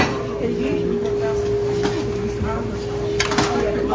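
Busy diner background: indistinct voices and chatter with a steady hum running underneath, and a few sharp clatters just after the start and again shortly before the end.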